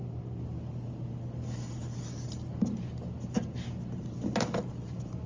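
Potter's knife drawn along the edge of a clay slab, cutting a bevel with a soft scraping hiss, then a few light clicks and knocks of the tool and clay on the worktable, the loudest about four and a half seconds in.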